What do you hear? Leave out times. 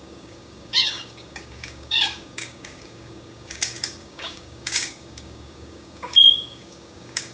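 Manx kittens playing and wrestling.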